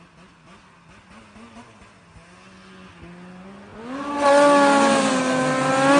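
Snowmobile engine approaching, faint at first, then revving up and going by close and loud about four and a half seconds in, running at high revs until it drops away sharply just before the end.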